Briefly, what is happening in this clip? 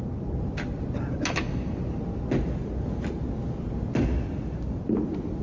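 A man walking slowly on crutches.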